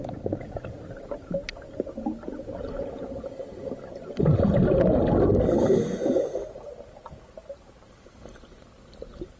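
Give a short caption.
Scuba diver breathing through a regulator underwater: a short hiss from the regulator on each in-breath.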